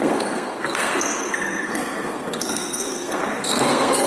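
Badminton rally: rackets striking the shuttlecock with sharp cracks, and players' shoes squeaking in short, high-pitched chirps on the wooden court floor.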